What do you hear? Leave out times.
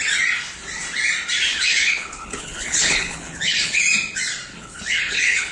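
A colony of cockatiels chirping and calling in rapid, overlapping bursts, with wing flaps as birds flutter between perches.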